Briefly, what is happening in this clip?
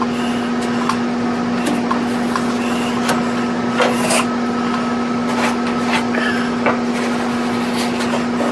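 Plastic body-filler spreader scraping and smearing glazing spot putty across a truck fender's patch panel: irregular short scrapes and clicks.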